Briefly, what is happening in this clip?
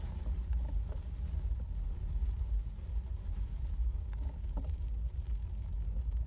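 Wind buffeting an action camera's microphone on a road bike climbing at cycling speed, a steady low rumble.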